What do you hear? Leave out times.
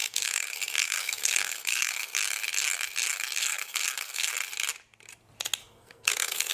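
Stripped plastic gears in a toy solar helicopter's hand-cranked gearbox rattling and clicking as the crank is spun fast, in three spells with short pauses between. The ratchety skipping is the sign of gear teeth stripped by cranking the motor hard as a generator.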